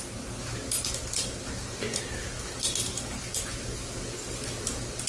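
A small plastic phone clamp is handled and adjusted. It gives off faint scattered clicks and clacks, about six in all, with the loudest clack near the end.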